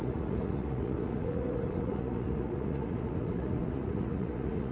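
Steady low rumble of cabin noise inside a passenger airliner.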